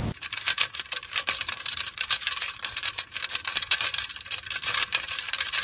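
Ice cubes in a glass of orange juice crackling and ticking, a dense run of tiny irregular cracks that starts about half a second in.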